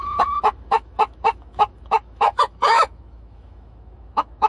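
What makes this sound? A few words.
chicken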